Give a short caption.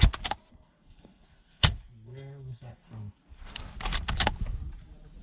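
Several sharp clicks and knocks.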